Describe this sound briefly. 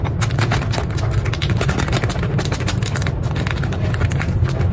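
Plastic spice packets crinkling and rustling as they are handled and tipped out over a mixing bowl. The crackling is dense and irregular.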